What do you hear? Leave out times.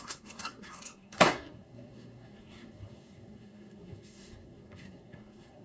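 Kitchen utensils and containers clinking and knocking on a countertop: a quick run of light clicks and clinks.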